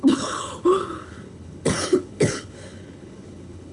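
A young woman coughing: two coughs about half a second apart, then a quicker run of three short coughs about a second later.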